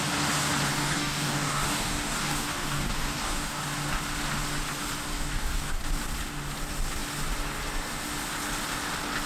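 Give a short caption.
New Holland CR-series combine harvester running as it cuts rapeseed: a steady drone of engine and threshing machinery with the rush of the cutting header.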